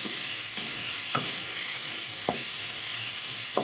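Minced pork sizzling in hot oil in a nonstick wok, with a steady frying hiss. A wooden spatula scrapes and stirs the meat across the pan about six times at uneven intervals.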